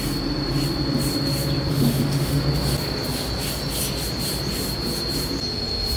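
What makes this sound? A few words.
rooster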